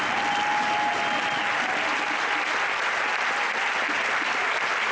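Audience applauding, a steady dense clapping that neither builds nor fades.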